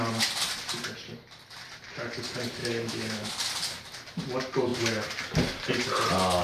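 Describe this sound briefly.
Indistinct voices talking in a small room, with the fast plastic clicking of 3x3 speed cubes being turned.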